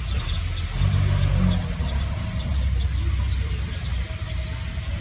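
A steady low motor rumble, a little louder from about a second in, with faint bird chirps above it.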